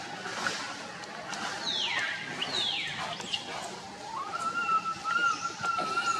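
Animal calls in forest: two quick falling calls about a second apart, then from about midway a long, slightly wavering whistle-like call.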